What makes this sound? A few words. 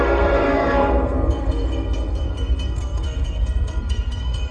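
train horn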